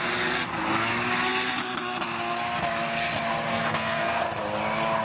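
Drift car sliding sideways through a corner: its engine holds a steady note under load while the spinning rear tyres squeal and smoke.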